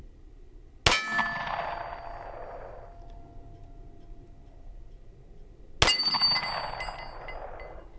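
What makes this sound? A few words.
pistol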